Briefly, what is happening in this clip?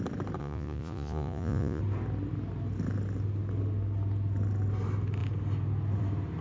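Mother cat purring steadily, a close, continuous low rumble as she nurses her newborn kittens.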